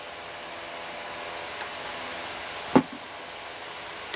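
Steady fan-like hiss of room noise, with one sharp knock about three seconds in as the rifle is handled and set against the bench. The sound drops out completely for a moment near the end.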